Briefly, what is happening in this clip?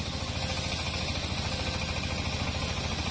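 Stationary single-cylinder diesel engine running steadily with an even, rapid pulse, driving a circular saw blade that rips through dry jackfruit wood with a constant rasping hiss over the engine.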